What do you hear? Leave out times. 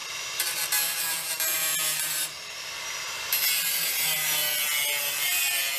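Angle grinder grinding down the edge of an aluminium sheet, a steady motor whine over grinding noise.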